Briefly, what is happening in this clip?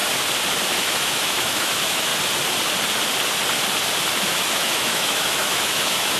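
A small waterfall pouring steadily over a rock ledge into a pool: an even, unbroken rush of splashing water.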